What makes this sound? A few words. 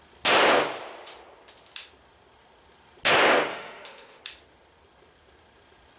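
pistol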